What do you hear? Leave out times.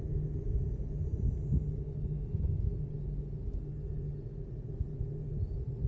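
A cable-car gondola of the Gozaisho Ropeway riding along its cable: a steady low rumble with an even hum running under it.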